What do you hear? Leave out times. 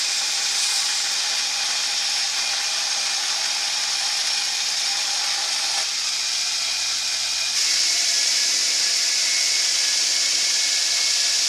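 Belt grinder running with a steel knife blade held against the abrasive belt, a steady high grinding hiss with a faint motor hum beneath. The hiss shifts in pitch and level a few times as the blade is moved on the belt.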